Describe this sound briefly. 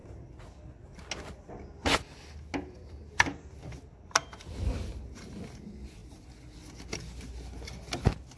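Scattered sharp clicks and knocks of hands and tools handling a diesel engine's timing belt, sprockets and tensioner pulley during a timing-belt change, over a low steady hum.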